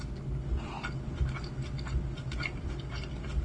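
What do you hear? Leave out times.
A person chewing mouthfuls of crisp iceberg-lettuce salad up close, with soft crunches and a few sharp clicks, over a faint low hum.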